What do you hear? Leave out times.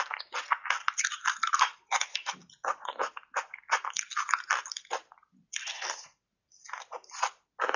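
Crunching and chewing of ice blocks coated in thick matcha powder: a rapid run of crackly crunches as the ice is bitten and broken between the teeth, with a couple of short pauses.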